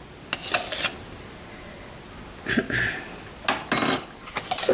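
Small kitchen handling noises from a metal measuring spoon and a baking powder tin: a few light knocks and a soft rustle, then a sharp metallic clink with a brief ring about four seconds in.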